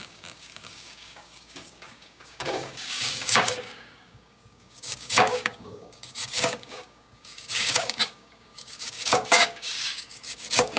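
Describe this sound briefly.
Food-preparation handling sounds: a string of separate sharp clicks and knocks as utensils and containers are handled.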